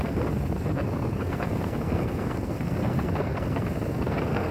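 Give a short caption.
Wind buffeting the microphone on a moving tow boat, over the steady run of the boat's engine and the rush of water.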